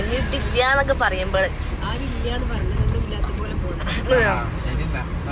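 Steady low rumble of a moving road vehicle, with people talking in short bursts over it.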